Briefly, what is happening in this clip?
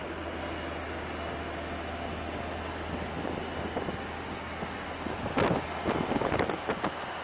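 Vehicle engine and road noise heard from inside the cab while driving, a steady low drone with a hiss of tyres and wind.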